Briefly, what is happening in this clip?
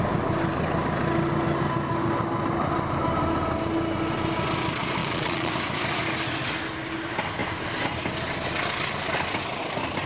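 A GE CC 203 diesel-electric locomotive passing close under power.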